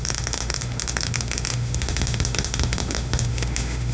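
Long fingernails tapping rapidly on a silver makeup tube wrapped with rubber bands: fast, irregular clicking, many taps a second.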